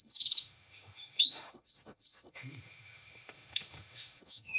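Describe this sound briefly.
Male hill blue flycatcher singing in full voice: quick, varied high whistled phrases with sliding notes and fast trills, broken by short pauses.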